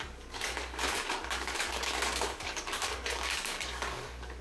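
Plastic bag of shredded cheese being handled and shaken, a dense run of crinkling and clicking that is loudest through the middle and fades near the end.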